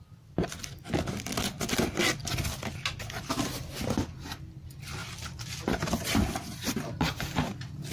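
Scissors snipping through plastic twine tied round a cardboard carton, then the carton's flaps being pulled open: a run of sharp clicks, scrapes and cardboard rustling that starts about half a second in and is busiest through the first half.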